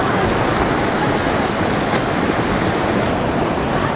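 Flash-flood water rushing down a dirt street, a steady, even rush of moving water.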